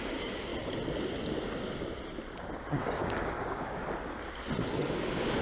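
Small waves breaking and washing up a sandy beach, the wash swelling again about two and a half seconds in and near the end, with wind rumbling on the microphone.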